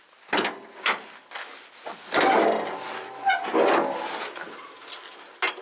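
Ford pickup's hood being unlatched and raised: a couple of sharp latch clicks, then the hood hinges and springs creaking and squeaking for over a second as it swings up.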